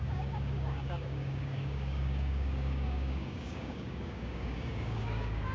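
A motor vehicle's engine running close by on the street, a steady low hum with a deeper drone joining from about one and a half seconds in for a second and a half, under scattered voices of people nearby.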